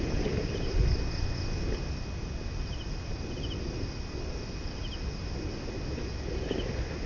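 Field insects, crickets among them, make a steady high-pitched buzz, with a short double chirp repeating every second or so. Underneath is soft rustling of okra leaves and footsteps as someone moves through the plants.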